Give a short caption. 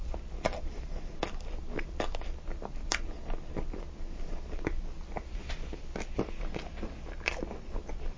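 Close-miked chewing of a mouthful of soft cream-filled bread: a steady run of wet mouth clicks and smacks.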